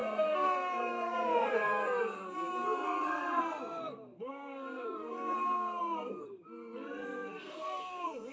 Crowd Booing 3
audience, crowd-boo, people